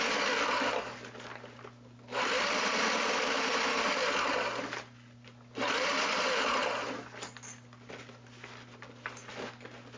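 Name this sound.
sewing machine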